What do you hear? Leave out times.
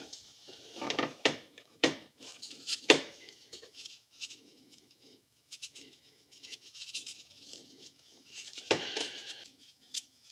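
Thread-insert installation tool turned by hand, screwing a coiled-wire thread insert into a tapped hole in an aluminum cylinder head. Faint, scattered clicks and scrapes.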